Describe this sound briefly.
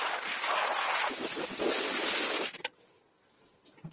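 Hand scrub brush scrubbing a rug sprinkled with cleaning powder.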